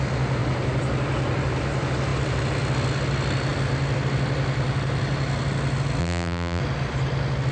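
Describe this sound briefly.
Tractor engine running steadily without revving, a constant low drone.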